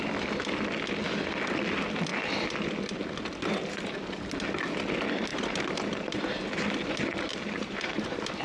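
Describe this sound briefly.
Mountain bike riding along a trail: steady tyre and trail noise with frequent sharp clicks and rattles throughout.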